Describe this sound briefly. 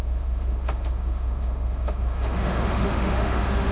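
Honda Acty's small three-cylinder engine idling steadily, heard from inside the cab, with a few light clicks from the dashboard controls.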